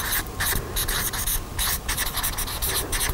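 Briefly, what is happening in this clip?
A marker pen writing on flip-chart paper.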